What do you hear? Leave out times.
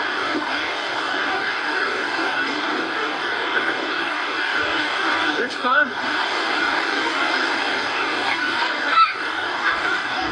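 Steady wash of waves on a beach.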